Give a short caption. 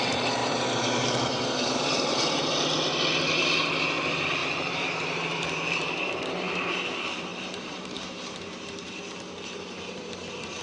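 Dapol Class 52 'Western' model locomotive's DCC sound: an SWD Western sound file on a LokSound 5 decoder, played through an EM2 speaker, giving the running note of the real loco's twin Maybach diesel engines.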